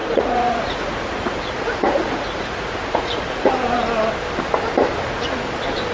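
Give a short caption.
Tennis rally on a hard court.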